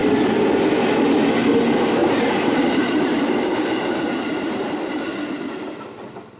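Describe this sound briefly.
A KRL commuter electric multiple unit of the ex-JR 205 series finishes a short horn blast just as it reaches the crossing.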